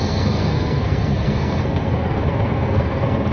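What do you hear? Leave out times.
Diesel engine of a NABI 416.15 transit bus (Cummins ISL9 with ZF Ecolife automatic), heard from inside the bus, running steadily with a low rumble.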